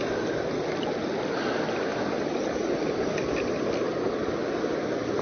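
Shallow, clear river flowing over rocks: a steady rush and ripple of moving water.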